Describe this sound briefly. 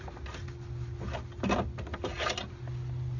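Shop rag rubbing over a push mower's plastic engine shroud, with a few handling clicks and scrapes, over a steady low hum.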